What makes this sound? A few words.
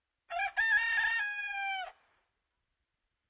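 rooster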